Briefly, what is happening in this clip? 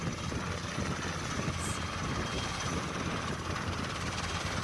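Helicopter running and lifting off, its rotor and turbine making a steady drone with a faint high whine.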